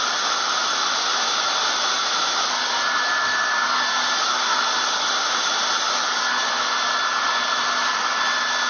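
1980s Black & Decker Stowaway travel hairdryer running steadily on its low speed, low heat setting: a constant rush of air with a thin steady whine from the fan motor.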